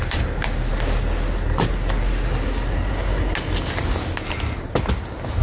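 Scattered short, sharp clicks and snaps, about seven at irregular intervals, as green papaya fruits are grasped and twisted on the tree.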